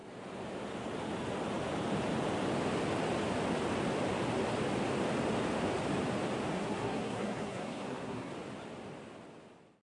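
Steady rushing of river whitewater, an even roar with no distinct events, fading in at the start and fading out near the end.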